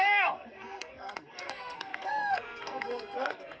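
A loud nearby voice at the very start, dropping in pitch, then faint distant voices with scattered sharp clicks and pops.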